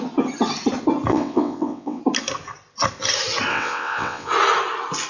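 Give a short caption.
A man breathing hard in distress.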